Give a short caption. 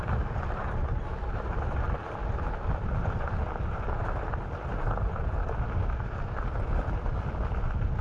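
Wind buffeting the microphone of a camera on a moving bicycle: a steady, gusty rumble.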